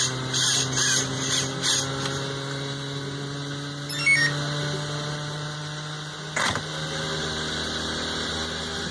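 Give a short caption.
Brushless electric motor in a nitro-to-electric converted RC truck, driven by its speed controller, humming with a steady tone while it turns the wheels jerkily. The jerky rotation is the problem with the motor and speed controller. Scattered clicks and knocks come through.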